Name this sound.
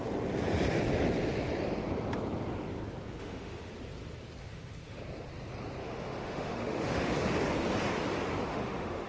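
ocean surf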